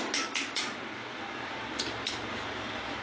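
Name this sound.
hammer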